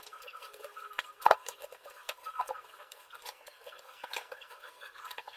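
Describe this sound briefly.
A knife saws through a crusty baguette on a wooden chopping board, a dense crunching scrape with many small clicks.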